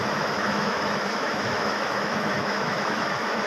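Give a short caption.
Textile machinery running with a steady, loud mechanical din: a sectional warping machine winding warp yarn from the creel onto its drum.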